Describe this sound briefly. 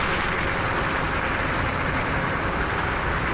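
Heavy Volvo truck's diesel engine running under load as it hauls a long multi-axle trailer, its note rising and falling several times over a steady hiss. The sound changes abruptly a few times.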